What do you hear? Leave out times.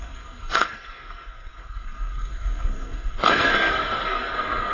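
A sharp crack.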